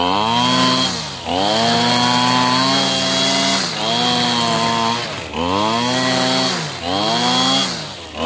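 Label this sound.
string trimmer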